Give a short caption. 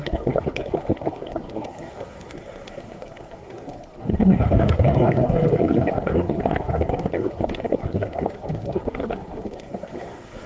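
Scuba diver's breathing through a regulator, heard underwater.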